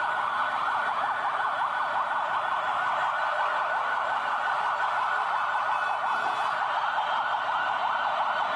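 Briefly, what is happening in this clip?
Massed sirens and horns from a police motorcycle and scooter convoy blaring together in a loud, unbroken din.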